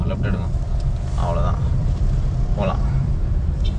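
Steady low rumble of a car's engine and road noise heard from inside the cabin as the car creeps through traffic.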